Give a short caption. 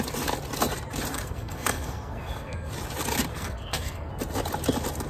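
Rummaging by hand through bags and food packages: plastic crinkling and rustling with a few sharp knocks.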